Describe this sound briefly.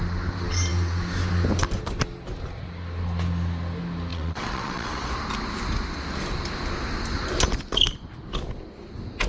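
BMX bike rolling over concrete.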